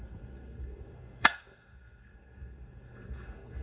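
A single sharp click from a laptop's pointer button, about halfway through, over a steady low hum and a faint steady high whine.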